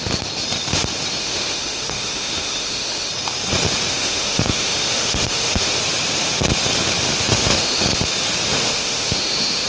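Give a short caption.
Small stick campfire crackling with irregular sharp snaps, over a steady high insect trill.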